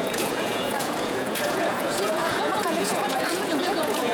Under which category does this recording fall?
Soundscapes > Urban